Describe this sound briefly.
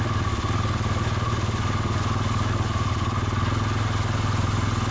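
Dual-sport motorcycle engine running steadily under way on a dirt track.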